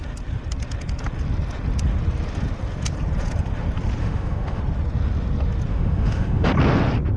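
Wind noise on the microphone of a camera riding a Trek Marlin 6 mountain bike rolling along a paved path, a steady low rumble. There are light clicks and rattles from the bike in the first few seconds, and a louder rush of noise about two-thirds of the way through.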